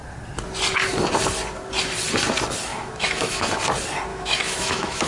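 Pages of large books being turned and the books handled on a table: paper rustling with soft knocks, starting about half a second in.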